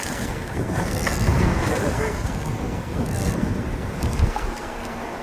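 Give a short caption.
Wind buffeting the microphone in three long gusts over the wash of choppy shallow water, with a few short ticks in between.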